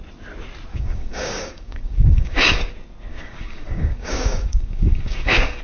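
A woman's breathing paced to kettlebell hang clean reps: a drawn-in breath, then a sharp forceful exhale, twice over, with dull low thuds from the movement underneath.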